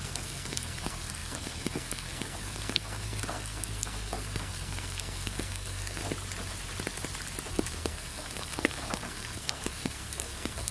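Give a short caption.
Steady rain falling on leaves and wet ground.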